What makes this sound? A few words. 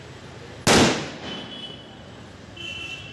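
firecracker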